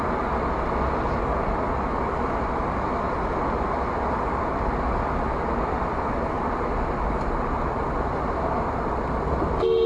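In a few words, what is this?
car horn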